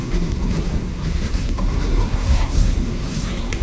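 Stylus scratching and tapping on a pen tablet as handwriting is written, with a few sharp clicks near the end, over a steady low hum.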